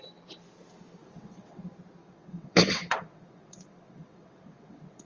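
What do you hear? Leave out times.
Irregular clicks of a computer mouse and keyboard, scattered through.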